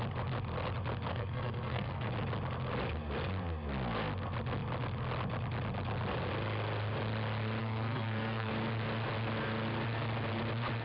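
Two-stroke petrol BZM engine of an RC race boat running hard, its pitch dropping briefly about three and a half seconds in and then holding a steady high note.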